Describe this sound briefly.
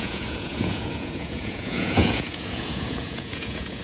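Rib-eye steaks sizzling on a gas grill over open flames.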